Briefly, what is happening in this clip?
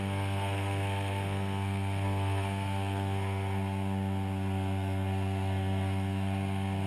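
DA-100 twin-cylinder two-stroke gasoline engine of a large RC Super Cub float plane running steadily in flight, heard up close from a camera mounted on the plane, with wind rush.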